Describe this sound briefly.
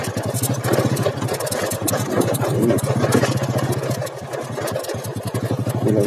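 Motorcycle engine running at a steady pace while riding over a rough dirt track, with wind and road noise on the microphone.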